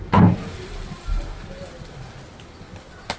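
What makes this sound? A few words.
knock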